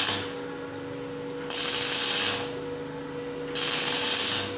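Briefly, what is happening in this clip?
Stick (arc) welding on a flat steel bar.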